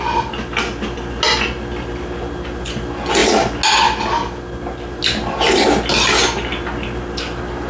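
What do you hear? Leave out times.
A metal spoon clinking and scraping against a bowl again and again, with several slurps of hot beef bone soup and chewing of cubed radish kimchi.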